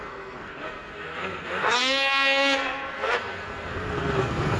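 An engine revving up, holding for under a second and dropping back, then giving a second short blip of the throttle.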